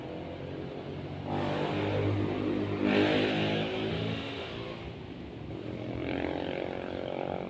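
A motor engine passing, loudest about three seconds in, then a second, softer pass a few seconds later.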